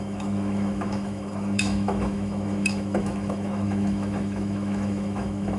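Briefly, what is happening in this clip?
Midea front-loading washing machine tumbling a wet load during the wash.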